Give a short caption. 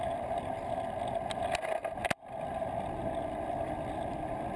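Steady, muffled road and wind noise of a bicycle riding through city traffic, heard through a bike-mounted action camera.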